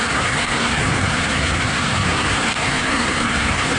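Steady rush of flowing water, with one short sharp click about two-thirds of the way through.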